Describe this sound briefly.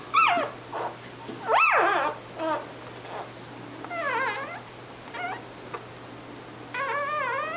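Newborn Scottish Terrier puppies crying: short high cries that slide down in pitch, one after another from several pups.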